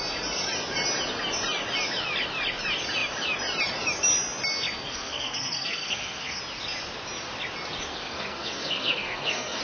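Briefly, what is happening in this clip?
Tinkling wind chimes ringing over a soft ambient bed.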